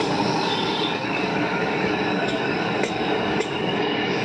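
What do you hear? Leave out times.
Gas burner running with a steady rushing noise under a large brass pot of boiling milk tea, with a few faint ladle clinks as the tea is stirred.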